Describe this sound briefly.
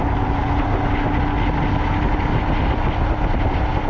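Royal Enfield Himalayan single-cylinder motorcycle running at a steady cruising speed: an even engine drone over a steady rush of road and wind noise, unchanging throughout.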